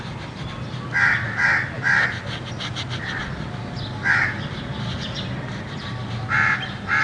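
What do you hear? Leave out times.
A bird calling in short calls, repeated in groups of two or three, over a steady low hum.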